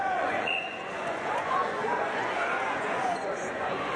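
Coaches and spectators shouting in a gymnasium during a youth wrestling bout, with a short high squeak about a second in, typical of a wrestling shoe on the mat.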